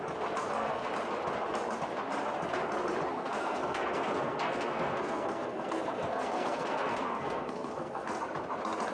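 Empty steel oil drums rolled and shoved along an asphalt street: a continuous rumbling clatter with frequent metallic knocks.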